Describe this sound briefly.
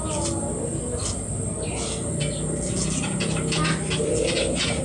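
Light, irregular knife clicks as shallots are sliced by hand, with birds calling in the background.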